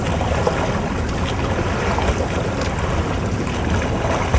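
Lake water splashing and sloshing from a swimmer's front-crawl strokes beside a kayak, over a steady low rumble.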